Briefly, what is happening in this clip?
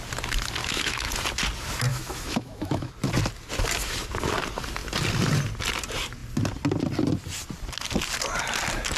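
Irregular knocks, scrapes and rustling as a just-landed bass is handled on a bass boat's deck.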